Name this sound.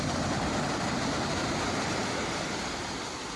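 ocean waves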